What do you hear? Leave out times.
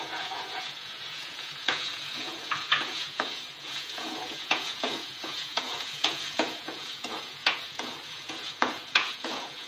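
A steel spoon scraping and tapping against a nonstick pan, many quick irregular strokes, as a thick milk-and-sugar mixture is stirred while it reduces into palkova. Under the strokes the mixture sizzles steadily as it cooks.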